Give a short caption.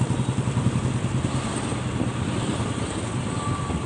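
Motorcycle engine running steadily under way in traffic, with road and wind noise.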